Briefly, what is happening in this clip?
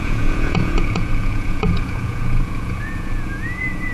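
Dirt bike engine revving up and dropping back in repeated swells as it rides a gravel road.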